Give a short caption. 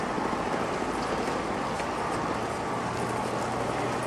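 Steady busy city-street ambience: a constant wash of many overlapping voices from passers-by, with faint traffic noise under it.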